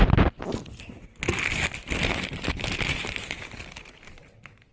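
A thin clear plastic wrapping bag crinkling and rustling as it is pulled off a speaker, with a short thump just after the start. The crinkling is densest in the middle and dies away near the end.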